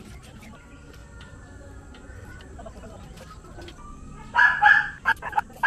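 A burst of several short, loud bird calls starting about four and a half seconds in.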